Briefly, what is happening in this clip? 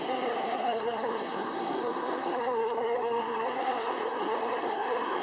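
Rail maintenance-of-way machines driving past close by on the track, their diesel engines running steadily with a held whine over the noise of wheels on rail.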